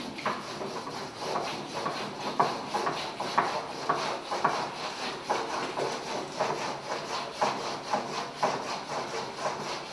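White chalk scraping across a chalkboard in vigorous scribbling strokes, about two a second.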